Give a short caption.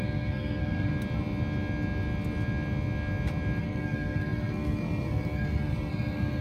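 Airbus A320 cabin noise during the climb after takeoff, heard from a window seat over the wing: a steady low rush of jet engines and airflow, with a steady hum and a higher whine throughout.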